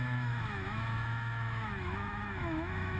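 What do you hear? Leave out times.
Racing motorcycle engine at high revs heard from the bike itself. Its note falls and climbs with throttle and gear changes.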